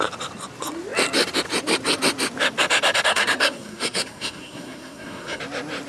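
A man imitating a dog, panting rapidly with his tongue out at about six breaths a second. The panting is loudest in the middle and goes on more quietly near the end.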